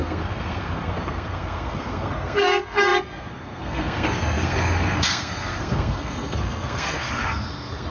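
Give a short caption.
Heavy diesel trucks driving past at close range, with their engines running under load.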